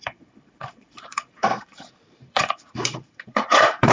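Trading-card packaging being handled by hand: scattered short crinkles and scrapes, sparse at first, then louder and denser near the end.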